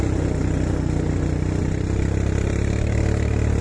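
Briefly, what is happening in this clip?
Quad bike (ATV) engine running at a steady pitch, close to the microphone.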